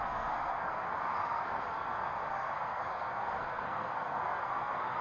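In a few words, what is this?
golf club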